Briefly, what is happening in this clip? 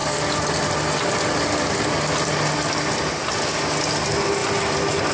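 Straight bevel gear generator cutting the teeth of a large metal bevel gear: a steady mechanical clatter of reciprocating cutting tools and gearing, with fine rapid ticking, under a flood of cutting oil.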